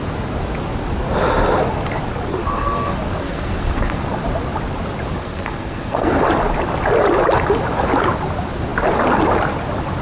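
Water sloshing and splashing as someone wades through a shallow stream: one short slosh about one and a half seconds in, then three louder sloshes in quick succession in the second half, over the faint steady rush of the stream.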